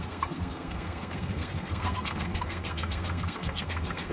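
Ratchet wrench clicking rapidly as bell housing bolts are run in to draw the transmission up against the engine.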